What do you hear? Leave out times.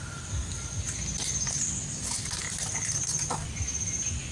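Mostly near silence with a faint steady high insect whine.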